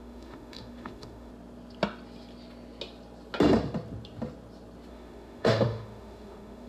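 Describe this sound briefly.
Kitchenware clatter.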